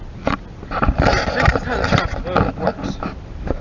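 Handling noise from a handheld camera: a string of sharp knocks and rubbing as it is moved about, with some brief indistinct murmuring.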